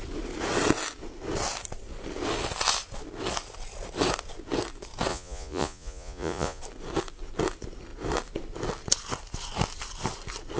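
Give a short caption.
Close-miked crunching and chewing of crushed purple ice: a steady run of crackling bites and chews.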